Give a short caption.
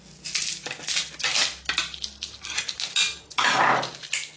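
Copper clad circuit board being pried up and lifted off a metal 3D printer bed: a run of sharp clicks, taps and short scrapes.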